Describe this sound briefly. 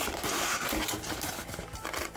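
Cardboard retail box being opened by hand.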